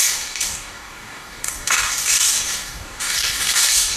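Fishing rods being shifted and picked up from a row on a tiled floor, their blanks and metal line guides clattering against one another and the tile in three short bursts.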